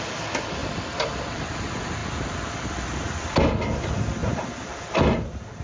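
Heavy construction machinery running with a steady rumble, broken by two loud bangs about a second and a half apart.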